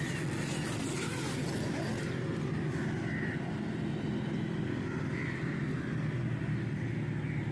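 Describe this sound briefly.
Steady low rumble of distant road traffic, an even engine-like hum.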